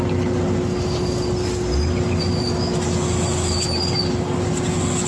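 Heavy road-construction machine, a motor grader, running with a steady low engine rumble and a constant hum. A bird chirps a few times in the middle.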